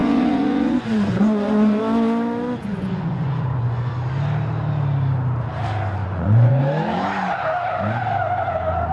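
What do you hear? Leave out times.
Rally car engines driven hard, a Ford Escort Mk2 first, revving up and dropping back again and again through gear changes and lifts as cars pass one after another. Tyres skid on the tarmac in places.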